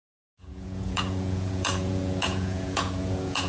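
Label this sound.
ticking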